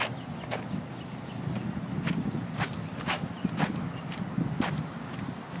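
Footsteps on pavement, short sharp clicks roughly every half second, over a low steady outdoor rumble.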